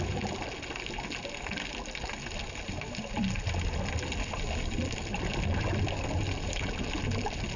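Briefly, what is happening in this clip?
Scuba divers' exhaled air bubbling out of their regulators, recorded underwater.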